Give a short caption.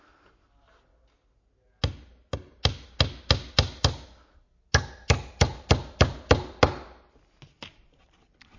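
Hammer driving nails into the wooden frame of a beehive floor.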